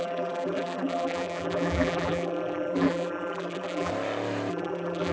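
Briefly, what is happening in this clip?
Engine of a lifted mud truck on huge tractor tyres, revving hard and falling back again and again as it climbs and drops over dirt hills.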